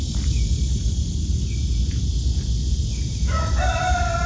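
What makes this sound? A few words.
rooster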